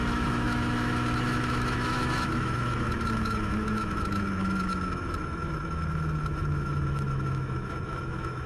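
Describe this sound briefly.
Rally car engine at high revs, heard from inside the cabin. The revs climb in fifth gear.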